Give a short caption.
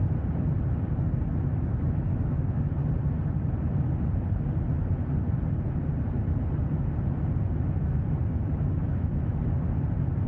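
Airliner jet engine noise: a steady, deep drone that stays even throughout, with most of its weight in the low end.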